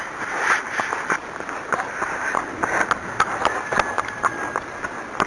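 Hooves of an Arabian horse walking on a wet tarmac lane: irregular sharp clip-clops, a few a second.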